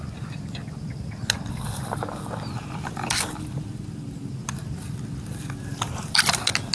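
Tall grass and weed stalks rustling and crackling as they are pushed through and bent, with a few sharp snaps and a louder cluster of crackles near the end.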